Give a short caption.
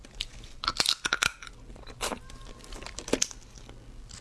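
Close-miked crunching and cracking of cooked crayfish claw shells being bitten and pulled apart, with chewing in between.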